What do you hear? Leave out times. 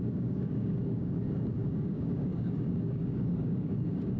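Steady, loud cabin drone of an Airbus A330-300 airliner in flight, heard from a window seat: the rumble of its Rolls-Royce Trent 700 turbofans mixed with airflow over the fuselage, with a faint steady whine above it.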